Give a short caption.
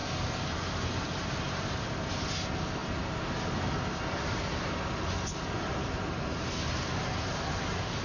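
Concrete mixer truck's diesel engine running steadily, with the hiss of a hose spray nozzle rinsing water into a plastic tank.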